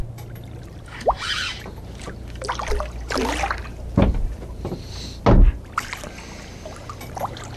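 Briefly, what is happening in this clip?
Water splashing and lapping around a small fishing boat, with scattered sharp knocks and clicks from the rod and spinning reel as a hooked pollack is reeled in and brought to the side.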